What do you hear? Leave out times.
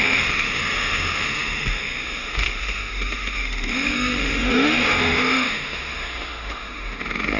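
Enduro motorcycle engine revving up and falling back again and again as the rider accelerates and shifts, over a steady rushing noise, with a few short knocks.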